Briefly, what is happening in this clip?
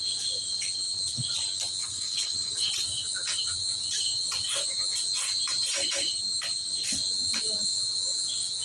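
Steady, high-pitched chorus of night insects trilling without a break.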